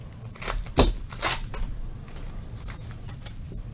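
A baseball card pack wrapper being torn open: a few short crinkling rips in the first two seconds, then faint handling of the cards.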